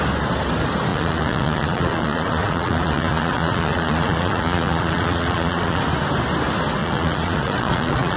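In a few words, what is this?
ambient noise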